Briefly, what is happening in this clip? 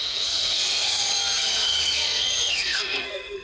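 Power miter saw cutting wooden picture-frame molding at a 45-degree angle. The motor comes up to speed and runs through the cut with a steady high whine.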